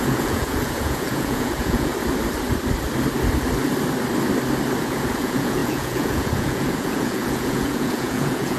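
Steady outdoor ambience from a nature field recording: a continuous, even rushing noise with no distinct events.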